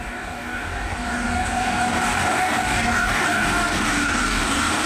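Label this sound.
freight train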